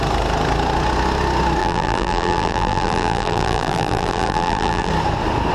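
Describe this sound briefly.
Go-kart engine running close to the microphone, its pitch rising and falling smoothly as the throttle opens and closes through the laps.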